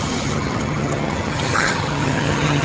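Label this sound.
car engine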